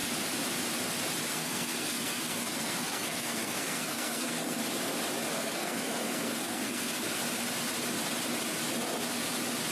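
Grooming force dryer (high-velocity pet dryer) running steadily: a continuous rush of air from its hose over a low motor hum.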